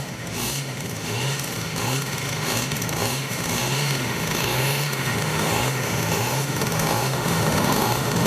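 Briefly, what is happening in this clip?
Engine of a giant-scale RC model warplane running rough and uneven close by, with the propeller turning.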